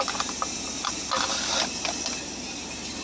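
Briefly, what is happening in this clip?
Clear acrylic tip box being handled.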